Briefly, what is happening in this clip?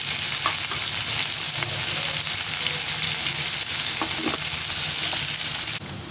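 Chopped onions, garlic, dried red chillies and curry leaves sizzling in hot oil in a nonstick frying pan, with a couple of faint knocks.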